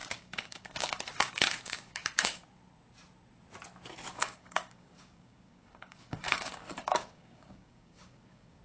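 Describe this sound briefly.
Plastic packaging crinkling.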